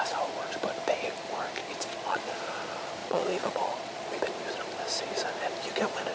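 A man whispering in short phrases.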